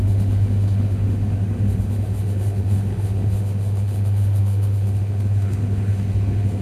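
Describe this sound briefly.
Coloured pencil scratching faintly on hot-press watercolour paper in drawing strokes, over a steady low hum.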